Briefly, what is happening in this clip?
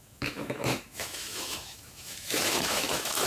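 White plastic packaging crinkling and rustling as it is handled and opened.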